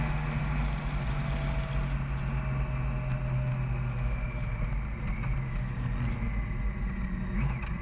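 Motor vehicle driving at steady speed, a continuous low engine hum under road and wind rumble.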